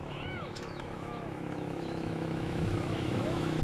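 Open-air ambience of faint, distant voices over a steady low engine hum that slowly grows louder. A single sharp knock comes just before the end.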